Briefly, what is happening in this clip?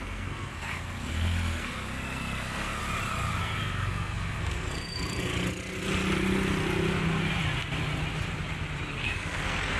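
Honda TMX motorcycle's single-cylinder four-stroke engine running at low speed as the bike pulls out, its note shifting up and down with the throttle, over street traffic noise.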